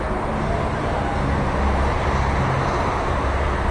"Round one pm with sun and dog in the time of COVID19" Soundscape
Chapter XXXII of Ascolto il tuo cuore, città. I listen to your heart, city
Friday April 3rd 2020. Fixed position on an internal terrace at San Salvario district Turin, twenty four days after emergency disposition due to the epidemic of COVID19.
Start at 1:09 p.m. end at 01:42 p.m. duration of recording 33’04”.
Torino, Piemonte, Italia, 3 April 2020, ~13:00